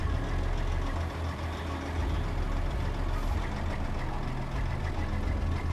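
Semi tractor's diesel engine running at low speed as the truck pulls slowly away, a steady deep engine note.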